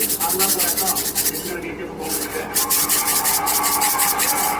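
Seasoning shaker shaken over a bowl of chopped egg, a fast run of rattling, sprinkling strokes with a short pause about one and a half seconds in.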